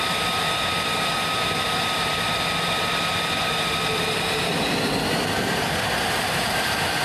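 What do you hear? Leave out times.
F-35B's Pratt & Whitney F135 jet engine running at low power on the ground: a steady whine with high whistling tones over a rushing hiss.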